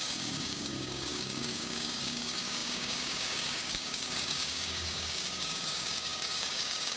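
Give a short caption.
MIG welding arc from a Stahlwerk InMIX-6LV welder, set to roughly 86–100 A and 17.5–17.8 V, sizzling steadily while a bead is laid.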